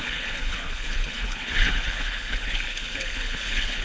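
Wind rushing over a helmet-mounted action camera and BMX tyres rolling on a packed dirt track while the bike rides fast, a steady hiss over a low rumble.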